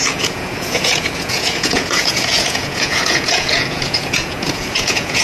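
Paper and a small cardboard box being handled by hand: a run of light rustles and taps, the sharpest about one and a half seconds in.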